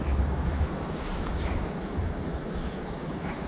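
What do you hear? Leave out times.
A steady, high-pitched chorus of insects chirring without a break.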